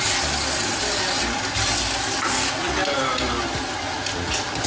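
Mee goreng (fried noodles) sizzling in a hot frying pan as it is stirred and tossed with a spatula, with the spatula clicking against the pan several times.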